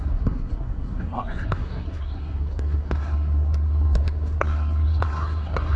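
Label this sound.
pickleball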